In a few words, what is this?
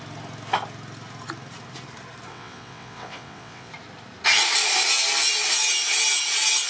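knife scraping wood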